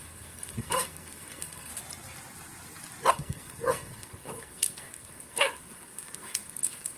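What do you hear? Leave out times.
A dog barking: a string of short single barks at uneven intervals, about a dozen in all.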